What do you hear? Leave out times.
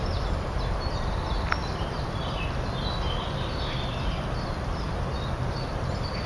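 Songbirds singing over a steady outdoor hiss.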